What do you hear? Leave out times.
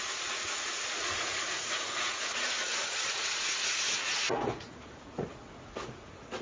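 Sandblasting gun hissing steadily as it blasts rust off a petrol generator's tubular steel frame.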